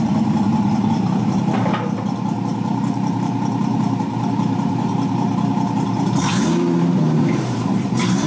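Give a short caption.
Bentley 4¼ Litre straight-six engine running on its first start after restoration: idling steadily.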